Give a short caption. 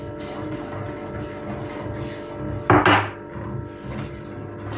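A spoon stirring and scraping in a small saucepan.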